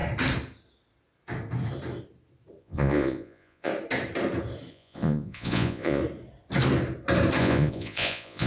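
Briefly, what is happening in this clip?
Pliers working a washing machine's transit bolt tight against the sheet-metal back panel.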